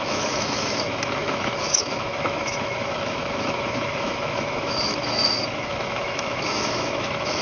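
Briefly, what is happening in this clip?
Milling machine running with an end mill making finishing passes: a steady hum with short high-pitched squeals coming and going.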